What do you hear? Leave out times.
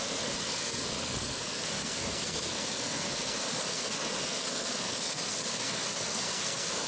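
Mud and debris flow rushing down a stone-lined channel.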